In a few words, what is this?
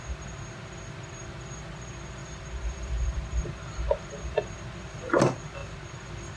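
tool handling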